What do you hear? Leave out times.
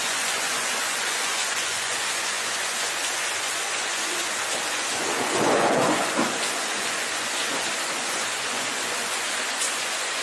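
Steady rain falling on leafy foliage, an even hiss throughout.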